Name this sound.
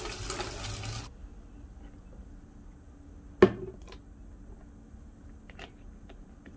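pouring water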